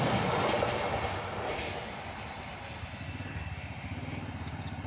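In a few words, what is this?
train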